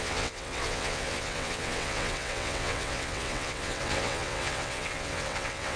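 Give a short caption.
Farm tractor engine running under load while its front-mounted snow blower churns and throws snow: a steady low engine drone under a constant rushing hiss.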